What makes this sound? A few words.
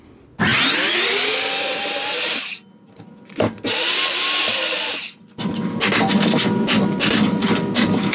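portable bandsaw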